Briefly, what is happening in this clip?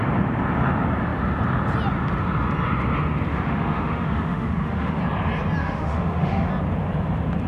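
Jet airliner engines at takeoff thrust, heard across open water.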